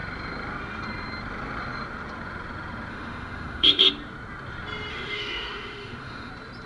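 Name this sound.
vehicle horn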